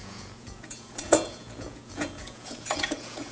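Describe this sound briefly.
Light, irregular metallic clicks and taps as a two-stroke engine cylinder is turned by hand on its piston and worked loose.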